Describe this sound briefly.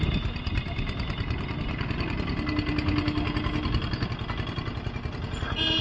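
Mixed road traffic crossing an open railway level crossing: small motorcycle and auto engines running as vehicles pass, with people's voices in the background.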